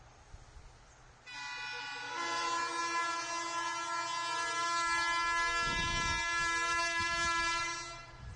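WDP4B diesel locomotive's air horn sounding one long, steady multi-tone blast as the train approaches. It starts about a second in, swells louder and cuts off about eight seconds in.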